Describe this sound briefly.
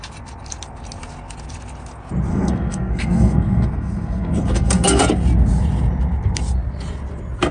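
Irregular clicks, taps and knocks of hands handling wiring and plastic parts on a wall-mounted alarm control panel.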